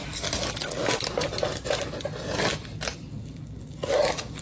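A person eating jerk BBQ ribs close to the microphone: irregular clicks and smacks of chewing and pulling meat off the bone.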